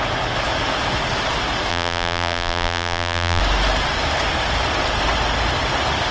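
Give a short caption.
Steady rain falling, an even hiss throughout. Three short low rumbles stand out.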